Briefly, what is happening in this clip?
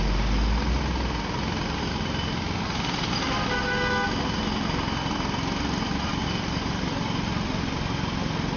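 Distant jackhammer hammering steadily amid street traffic noise.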